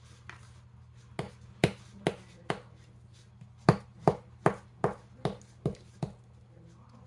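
Small plastic digging tool striking and chipping a chalky dig block in a toy dinosaur fossil excavation kit: a few sharp taps, then a steadier run of about seven strikes, two or three a second.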